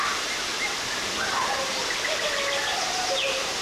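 Wild birds singing: many short chirps and whistled glides, one after another, over a steady background hiss.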